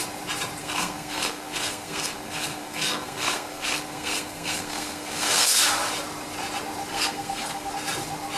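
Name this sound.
bolt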